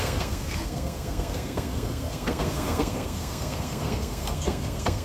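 Ride in an open-sided carriage of a slow tourist train: a steady low rumble of the train running along the track, with a few irregular clicks of the wheels.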